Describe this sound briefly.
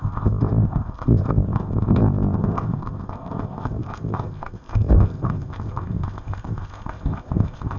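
Hooves of a pair of harnessed driving horses clip-clopping on a tarmac road, a steady run of hoof strikes over a continuous low rumble.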